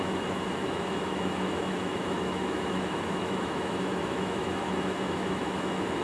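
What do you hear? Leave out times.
JR Freight EF64 1000-series electric locomotives standing at a platform, their blowers and auxiliary machinery running with a steady whir, a low hum and a thin high whine.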